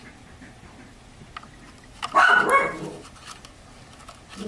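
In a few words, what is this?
dog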